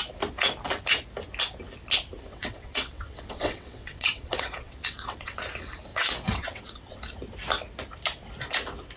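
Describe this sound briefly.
Close-up eating sounds of rice and curry eaten by hand: chewing and wet lip smacks, with fingers squishing the curry-soaked rice. Irregular short clicks and smacks.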